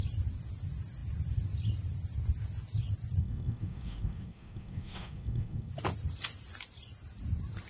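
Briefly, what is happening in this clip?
Insects buzzing steadily in one high, unbroken drone.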